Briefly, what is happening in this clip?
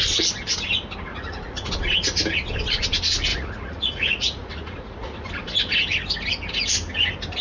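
A flock of budgerigars chattering, with many short chirps overlapping without pause.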